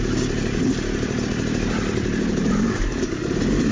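Yamaha YZ250 two-stroke dirt bike engine running on the trail, its pitch rising and falling as the throttle is worked.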